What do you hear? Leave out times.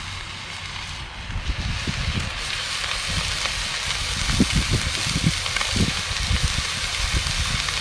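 Fillet steak sizzling in a hot frying pan, a steady hiss with wind rumbling on the microphone underneath.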